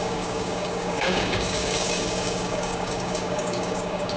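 Small banana pancakes sizzling in a skillet on a gas stove, over a steady low hum. About a second in, a sharp metal clank as the skillet is set back down on the burner grate, and a brief louder hiss near the end.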